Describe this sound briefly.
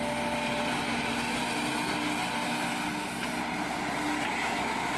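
Volvo EC210D crawler excavator's diesel engine running steadily under working load as the machine digs, swings and dumps soil. Its note carries tones that come and go with the movements of the arm.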